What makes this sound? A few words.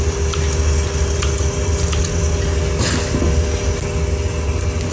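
spray bottle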